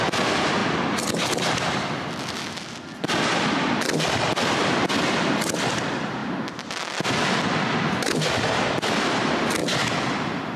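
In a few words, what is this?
fireworks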